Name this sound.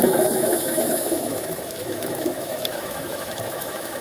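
scuba bubbles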